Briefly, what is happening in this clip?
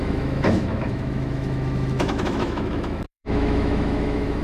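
Caterpillar forklift engine running steadily.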